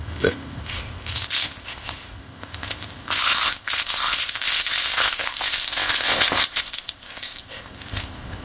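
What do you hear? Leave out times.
Clear plastic film crinkling and crackling as hands scrunch it around a glass.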